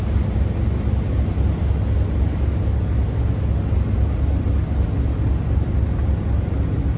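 Steady low engine rumble and hum of the Nanaura Maru passenger ferry under way as it pulls away from the pier.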